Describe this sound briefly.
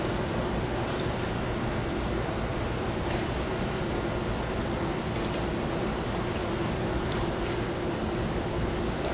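A steady hum and hiss that holds unchanged throughout, with a constant low tone, the kind a machine running nearby makes, and a few faint high ticks scattered through it.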